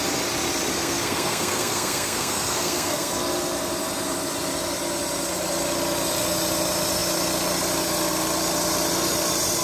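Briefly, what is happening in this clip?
Diesel-powered walk-behind concrete saw running steadily while its blade cuts through a concrete slab, a loud even engine hum mixed with the grinding hiss of the cut.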